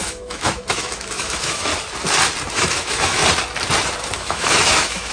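White plastic poly mailer bag crinkling and rustling as it is handled and torn open, with two louder bursts, one about two seconds in and one near the end.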